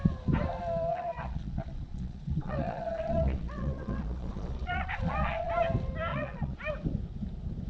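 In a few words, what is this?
beagle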